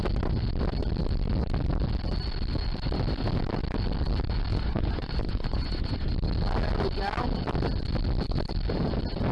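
Wind buffeting the microphone over breaking surf: a loud, steady, low rumble that overloads the recording.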